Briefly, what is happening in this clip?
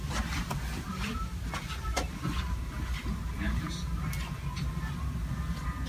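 Footsteps of a person walking slowly down a carpeted hallway.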